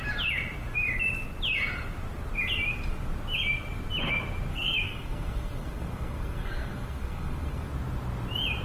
Robin singing on a quiet street.